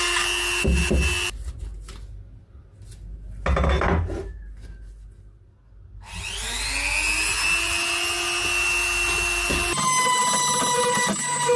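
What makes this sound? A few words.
power tool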